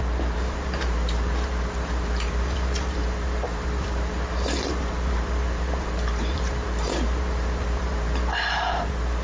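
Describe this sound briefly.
Eating at a table: scattered sharp clicks of chopsticks against bowls.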